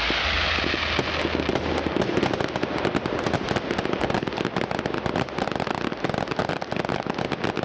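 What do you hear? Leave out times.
Fireworks display with a dense, continuous stream of rapid cracks, pops and bangs from bursting shells and crackling stars.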